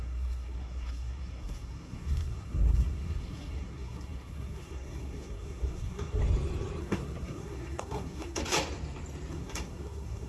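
Truck engine running at idle, a steady low rumble, with a couple of heavy thumps and a sharp clank about eight seconds in.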